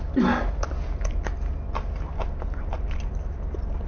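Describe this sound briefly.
Close-miked chewing and wet mouth sounds of a man eating bhakri with mutton gravy, with many small smacks and clicks.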